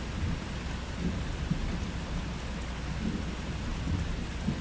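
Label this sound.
thunder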